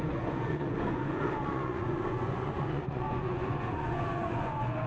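Onboard running sound of a Tokyu 9020 series electric commuter train with a Mitsubishi full-SiC MOSFET VVVF inverter: a steady rumble of wheels on rail, with thin motor tones gliding down in pitch as the train slows.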